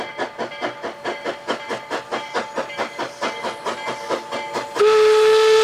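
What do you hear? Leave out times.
Narrow-gauge K-27 class Mikado steam locomotive 463 working toward the listener.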